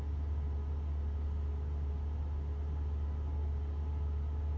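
Isuzu FVR truck's diesel engine running at a steady cruise, heard as a steady low drone with road noise from the moving truck.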